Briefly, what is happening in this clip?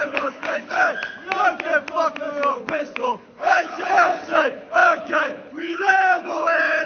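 Football supporters chanting in unison to rhythmic hand claps.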